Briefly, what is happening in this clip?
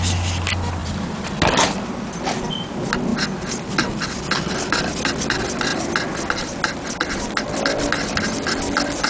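Willcox & Gibbs chain-stitch sewing machine stitching through denim.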